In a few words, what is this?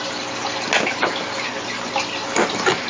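wire connectors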